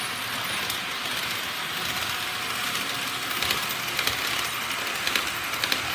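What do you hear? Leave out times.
HO-scale model trains running on the layout's track: a steady whir from motors and wheels.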